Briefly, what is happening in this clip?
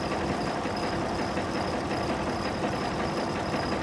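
1976 Cummins Big Cam II inline-six diesel engine idling steadily at an even, unchanging speed, with a steady high whine over the engine sound.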